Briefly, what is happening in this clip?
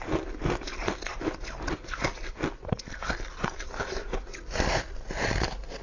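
Powdery freezer-frost ice being bitten and chewed: a continuous run of dense, crisp crunches.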